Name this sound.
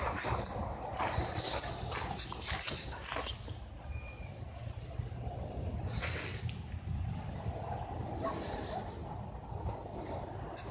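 insect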